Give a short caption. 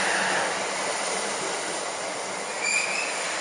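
Limited express Shirasagi electric train pulling into the platform and braking to a stop.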